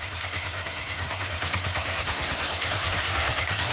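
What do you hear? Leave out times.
Water splashing off a turning homemade waterwheel into a pool, a steady rushing wash with a fast, even churning underneath, growing steadily louder.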